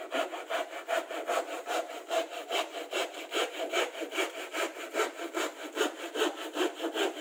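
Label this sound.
handsaw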